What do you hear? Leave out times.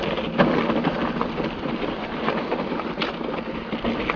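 Mountain bike tyres crunching and rattling over loose rock and dirt on a fast descent, with a steady clatter of the bike's parts and several sharper knocks as the wheels strike rocks.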